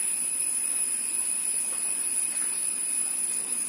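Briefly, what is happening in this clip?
A steady high-pitched whine over an even hiss, unchanging throughout, with a few faint light ticks here and there.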